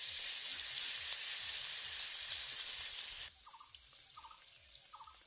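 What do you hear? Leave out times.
Hot oil sizzling in an iron kadai as pieces of turmeric-coated snakehead (lyata) fish fry.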